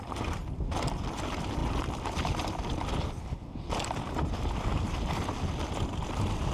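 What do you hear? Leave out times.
Mountain bike rolling fast down a snowy, rocky singletrack: wind buffeting the bike-mounted camera's microphone over the rumble and rattle of tyres and frame on snow and stones.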